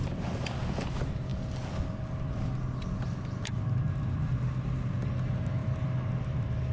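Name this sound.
motor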